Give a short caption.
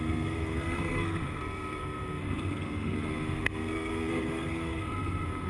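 Dirt bike engine pulling up a climb.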